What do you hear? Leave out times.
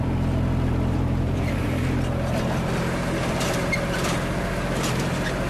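50 HP Massey Ferguson tractor engine running steadily under load at a set throttle while it pulls a rotavator through the field soil.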